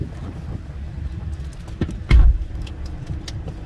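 A single loud bang from a metal dumpster about two seconds in, as trash is thrown out at it, over a low steady rumble and a few small clicks.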